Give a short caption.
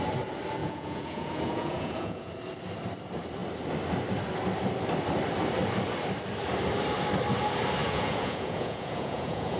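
JR Kyushu 813 series electric multiple unit pulling out of the platform and accelerating past. Its inverter-driven traction motors give a whine that rises in pitch as it gathers speed, over the running noise of the wheels on the rails.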